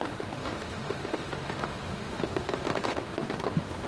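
Mushrooms and onions sizzling in a frying pan over a small wood-burning firebox stove, with a steady hiss and many irregular pops and crackles.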